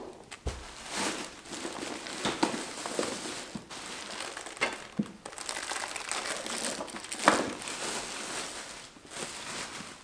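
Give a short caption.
Clear plastic packaging bag crinkling and rustling as it is handled and pulled off an electric grill, with a few sharp knocks in between.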